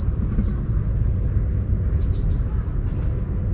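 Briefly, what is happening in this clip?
Steady low outdoor rumble, with short runs of rapid, high insect chirps several times over it.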